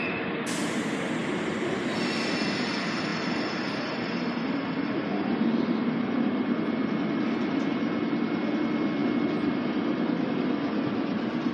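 Enshu Railway two-car electric train (motor car MoHa 25 with trailer KuHa 85) pulling slowly away from the platform, its motors and wheels rumbling steadily and growing fuller from about four and a half seconds in. A brief hiss sounds about half a second in.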